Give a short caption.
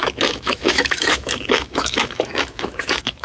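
Close-miked chewing of scallop meat: rapid wet smacking and clicking mouth sounds.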